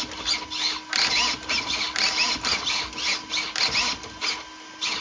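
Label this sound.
servo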